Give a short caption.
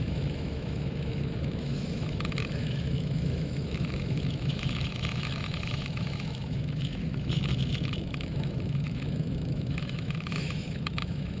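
Wind noise on a bicycle-mounted camera's microphone and tyre noise on tarmac as a road bike rides along, with frequent small rattles from road bumps.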